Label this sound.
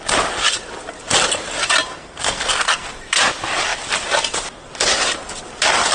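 snow shovel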